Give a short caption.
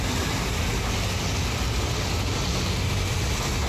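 Scania heavy-haul trucks passing on a wet road.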